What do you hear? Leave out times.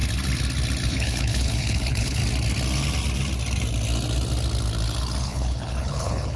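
Dodge Charger's V8 running loud with a deep exhaust rumble as the car pulls out.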